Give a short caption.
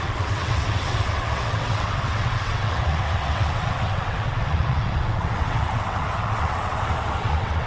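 Jet airliner's engines, loud and steady: a deep rumble with a faint high whine over it.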